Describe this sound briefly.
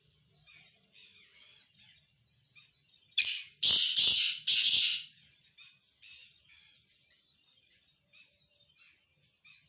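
Caged black francolin (kala teetar) calling.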